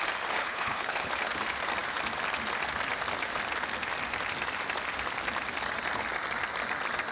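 A very large stadium crowd applauding, a steady dense wash of clapping.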